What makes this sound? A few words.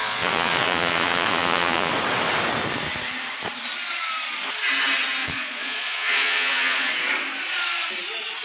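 angle grinder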